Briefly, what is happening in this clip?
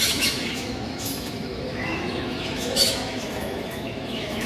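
Parrots squawking.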